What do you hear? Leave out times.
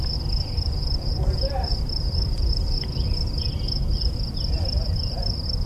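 Insects trilling steadily at one high, even pitch, over a faint low rumble.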